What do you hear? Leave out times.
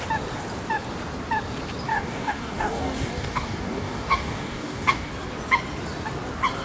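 Canada goose calling.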